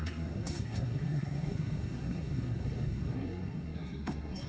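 Steady low rumble of busy street traffic, with a few sharp clinks in the first second and another near the end.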